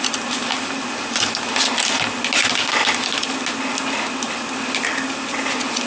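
Paper card and ribbon being handled and pressed down on a cutting mat: a run of light clicks and rustles, busiest between about one and a half and three seconds in, over a faint steady hum.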